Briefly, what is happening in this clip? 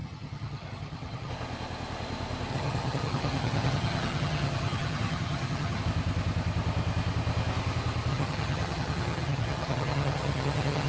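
Honda CBR500R's parallel-twin engine idling.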